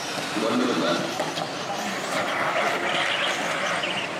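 Electric 4WD stock-class RC buggies racing on a dirt track, their motors whining, with a couple of sharp knocks about one and a half and two and a half seconds in.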